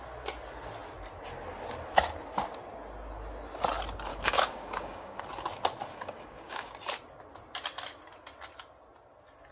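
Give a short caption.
Handling noises at a metal workbench.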